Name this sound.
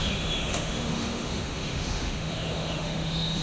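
bird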